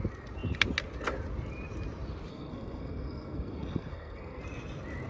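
Wind rumbling on the microphone and tyre noise from a bicycle rolling along a paved path, with a couple of sharp clicks about half a second in and faint high chirps.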